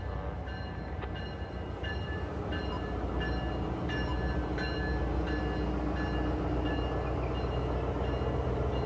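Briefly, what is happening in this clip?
Amtrak passenger train pulling into the station and rolling slowly past.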